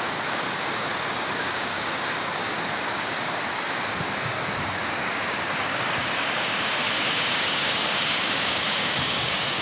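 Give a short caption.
Creek water rushing steadily over rocks and riffles: a constant, even rush of flowing water.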